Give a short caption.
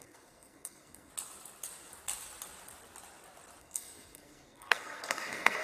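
Table tennis rally.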